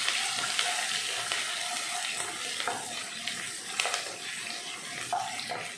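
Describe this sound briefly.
Chopped carrots and green chillies sizzling in hot oil in a nonstick pan, with a wooden spatula scraping and knocking as the vegetables are stirred.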